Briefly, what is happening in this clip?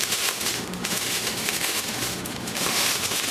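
Crinkling and rustling of the plastic film over a large diamond-painting canvas and its paper as it is handled and flipped over, with a few sharp clicks.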